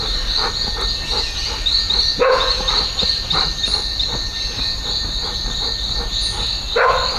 Sound effects > Animals
A random street dog barking at me.
barking, pet, growl, dog, outside, bark, animal